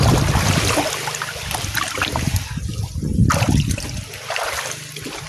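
Sea water splashing and sloshing around a person wading in the shallows, loudest at the start and fading away towards the end.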